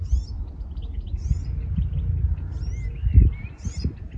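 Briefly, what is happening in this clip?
Small songbirds chirping and trilling, call after call, over a steady low rumble.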